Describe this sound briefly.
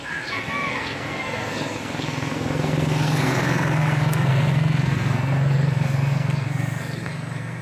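Outdoor garden ambience with birds calling, including chicken-like calls, starting after a brief silence.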